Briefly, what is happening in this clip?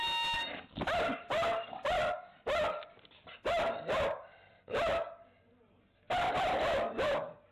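Dog barking loudly and repeatedly at an air horn.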